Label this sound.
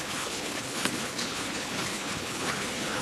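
stream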